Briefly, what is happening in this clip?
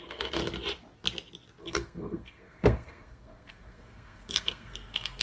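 Bosch GSB 18V-EC drill gearbox parts being handled and fitted together: irregular small clicks, rustles and light knocks of metal and plastic pieces as a planetary gear carrier is set into the gear housing.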